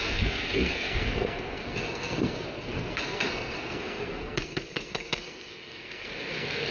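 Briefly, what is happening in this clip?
Footsteps thumping and gear rustling on a concrete floor.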